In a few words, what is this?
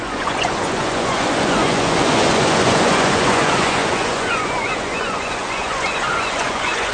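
sea waves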